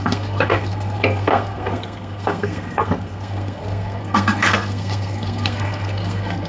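A spatula stirring whole boiled potatoes through a thick, simmering masala gravy in a pan. It knocks and scrapes against the pan several times in the first second and a half, then again about three and four and a half seconds in. A faint sizzle and a low steady hum run underneath.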